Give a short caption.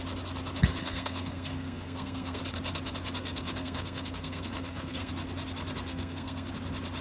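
Graphite pencil held on its side scratching lightly across drawing paper in quick, sketchy shading strokes, faint.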